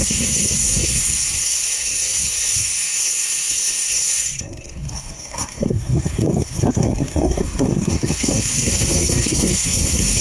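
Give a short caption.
Race Face Vault rear hub (120 points of engagement, XD freehub) freewheeling, its pawl ratchet giving a high-pitched buzz.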